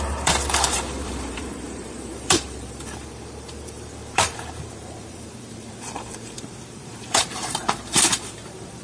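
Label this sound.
chopping tool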